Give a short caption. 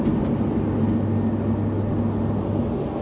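Jetstream 32's Garrett TPE331 turboprop engines and propellers running loudly, heard from inside the cabin during the landing roll-out.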